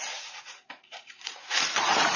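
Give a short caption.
Paper rustling as a notebook page is turned over.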